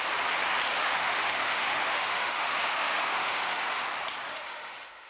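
A large audience applauding steadily, dying away over the last two seconds.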